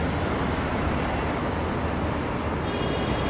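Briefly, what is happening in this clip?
Road traffic on a city street: engines and tyres of passing cars and vans.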